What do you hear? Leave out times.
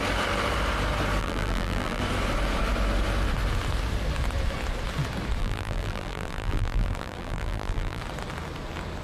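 Steady rain falling on harbour water and the quayside.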